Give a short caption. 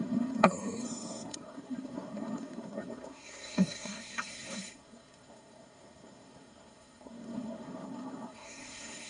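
Scuba diver breathing through an open-circuit regulator underwater: bursts of exhaled bubbles rumbling alternate with the short, high hiss of inhalation, about four breaths with quiet pauses between.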